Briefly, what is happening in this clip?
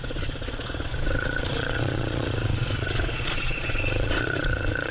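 Quad bike (ATV) engine running and revving up and down as it is ridden over a rough dirt track, with wind and jolts buffeting the microphone.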